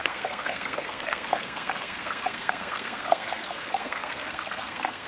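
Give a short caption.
Shallow stream at the source of the Baias river, trickling and babbling steadily over limestone rocks.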